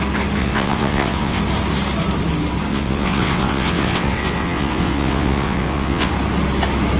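Tracked excavator's diesel engine running steadily as it digs out wet mud, with occasional short clicks and knocks.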